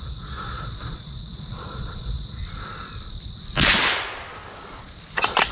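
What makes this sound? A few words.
rifle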